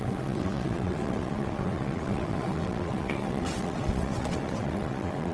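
A long-haired black cat purring steadily and loudly right up against the microphone, with a few light clicks over the purr past the middle.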